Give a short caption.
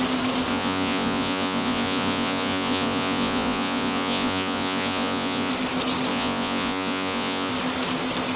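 Steady hiss of recorded gentle rain with a constant low pure tone, a binaural-beat tone, held underneath.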